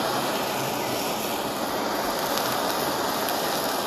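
Handheld kitchen blowtorch running with a steady hiss, its flame searing slices of wagyu beef.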